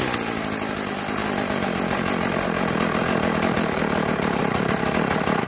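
Stihl FS36 trimmer's small two-stroke engine running after a pull start, then cutting out suddenly near the end. It keeps dying at idle, which the owner takes to mean the low-speed mixture is too lean and it needs a little more fuel.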